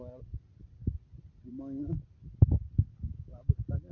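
Irregular low thumps of footsteps and of the handheld phone being jostled while walking a dirt trail, with a few short, indistinct bits of voice.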